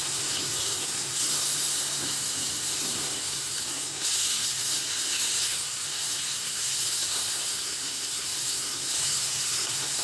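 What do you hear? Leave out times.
Marinated chicken pieces sizzling steadily in hot oil in a frying pan, with small clicks here and there as more pieces are laid into the pan.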